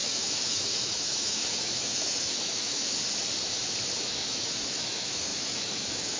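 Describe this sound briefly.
Steady high-pitched insect drone with a faint regular pulsing.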